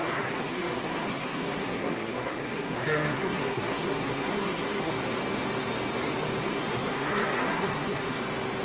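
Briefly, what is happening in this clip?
Roughing ball end mill in a 5-axis CNC mill-turn machine cutting Ti-6Al-4V titanium between blisk blades.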